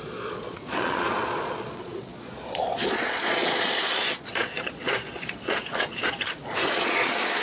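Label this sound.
eating noodles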